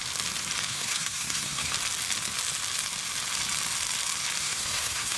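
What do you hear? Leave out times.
Garlic cloves and shallots frying with a steady sizzle in a black iron skillet over a wood fire.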